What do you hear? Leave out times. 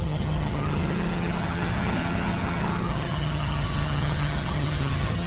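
Mahindra CJ3B jeep's engine running steadily as it drives on a muddy track.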